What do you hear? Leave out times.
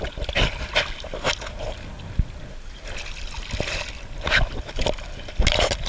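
Sea water sloshing and splashing against an action camera's waterproof housing at the surface, muffled through the case.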